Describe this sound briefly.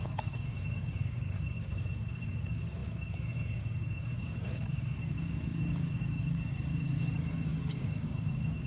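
Insects droning in one steady high-pitched tone over a low, even rumble, with a few faint short chirps and clicks.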